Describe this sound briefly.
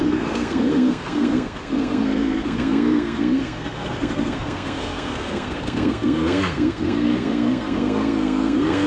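KTM 300 XC-W two-stroke engine heard from the rider's own bike, its note rising and falling constantly as the throttle is opened and closed.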